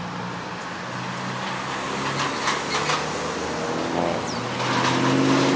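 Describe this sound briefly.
Road traffic at a busy intersection.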